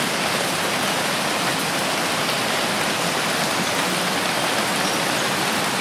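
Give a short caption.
Steady rain falling, an even hiss that does not change, with a few faint drop ticks.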